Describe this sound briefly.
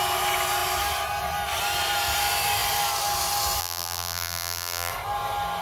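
Huina 580 RC excavator's electric motors and gear drives whining as the boom, arm and bucket work.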